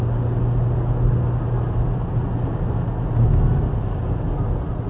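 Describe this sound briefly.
Car driving, heard from inside the cabin: a steady low drone of engine and road noise.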